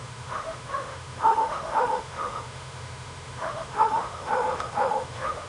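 Roosters making soft, low clucks in short strings, one bout about one and a half seconds in and another about three and a half to five seconds in, over a faint steady hum.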